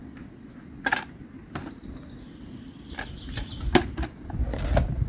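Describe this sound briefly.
Clicks and knocks of a portable gas camping stove and its hard plastic carry case being handled.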